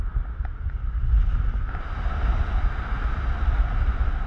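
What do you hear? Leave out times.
Wind rushing over a helmet-mounted camera's microphone as a paraglider spins through a SAT, the acro manoeuvre in which pilot and wing rotate around each other.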